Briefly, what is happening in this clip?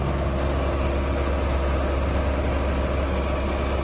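Single-engine light aircraft's piston engine and propeller running steadily in flight, heard from inside the cabin, with a constant hiss of air rushing past the airframe.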